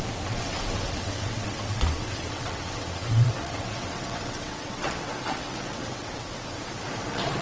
from/behind window, Mladinska, Maribor, Slovenia - rain in may, hesitates to fall